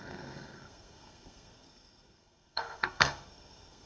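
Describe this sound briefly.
Metal tongs set down on a heatproof mat.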